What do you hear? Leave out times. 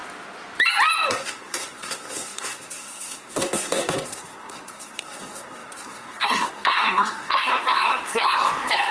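Rough collie puppies, 57 days old, yapping in short high-pitched barks as they play.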